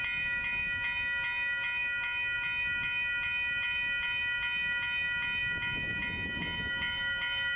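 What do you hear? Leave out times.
Railroad grade-crossing warning bell ringing continuously with a fast, even repeating ding, the signal that a train is approaching, over a faint low rumble that comes and goes.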